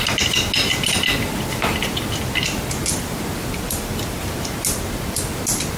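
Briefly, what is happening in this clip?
Small clicks and taps of metal and plastic as a Canon EF to Sony E-mount lens adapter is handled and its detachable tripod foot is taken off.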